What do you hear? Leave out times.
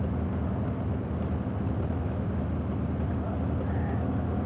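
Car engine idling steadily, heard from inside the cabin of a stopped car as a constant low hum.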